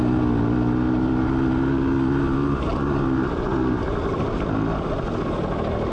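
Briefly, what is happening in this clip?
Small dirt bike engine running under the rider.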